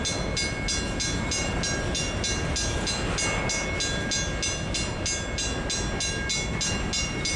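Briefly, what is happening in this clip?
Loaded covered hopper cars of a freight train rolling over a level crossing, with wheel and rail clatter and rumble. Over this, the crossing's WRRS mechanical bell rings on and on in rapid, even strokes, sounding the warning while the train passes.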